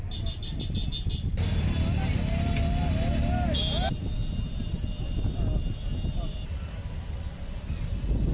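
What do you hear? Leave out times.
Traffic noise from a congested road.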